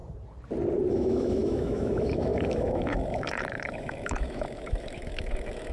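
Muffled underwater water noise from an action camera submerged in a swimming pool: churning, bubbling water that starts suddenly under a second in, with a brief hiss and a few sharp knocks near the middle.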